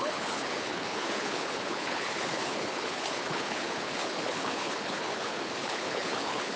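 Mountain creek rushing steadily, a constant wash of water noise with a few faint ticks in the middle.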